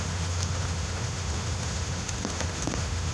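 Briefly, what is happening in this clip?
Light rain falling around the microphone.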